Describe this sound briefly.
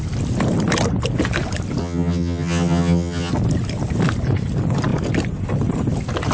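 Steady low rumble of wind on the microphone aboard a small open boat, with scattered small knocks and splashes as a fish is worked into a landing net.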